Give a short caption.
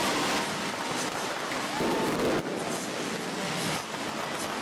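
Fireworks display going off in a dense, continuous barrage of crackles and bangs, with onlookers' voices under it.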